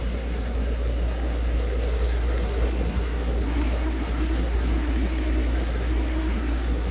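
Electric blower of an inflatable bounce house running continuously to keep it inflated: an even rushing noise over a low hum, with a faint steady tone.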